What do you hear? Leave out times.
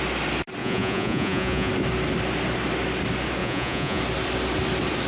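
Steady rushing noise aboard a motor yacht underway, the drone of its engines mixed with its churning wake.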